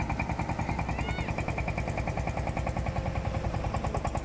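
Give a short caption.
Fishing boat's diesel engine running with a fast, even chugging beat.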